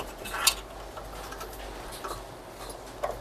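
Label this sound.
computer parts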